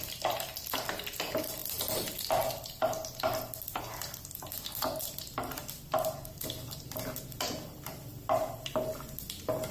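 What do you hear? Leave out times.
Wooden spatula stirring peanuts frying in oil in a non-stick pan.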